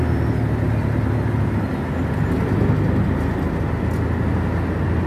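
Steady low road and engine rumble of a car driving along a city road, heard from inside the car.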